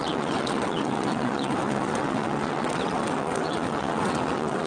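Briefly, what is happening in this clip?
Small birds giving short, high chips scattered throughout, with faint sharp clicks, over a steady low rushing background noise.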